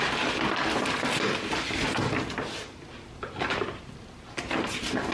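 A paper grocery bag rustling and crinkling, with groceries knocking and being shuffled around inside it as someone rummages through it. The handling goes quiet for a moment past the middle, then starts up again.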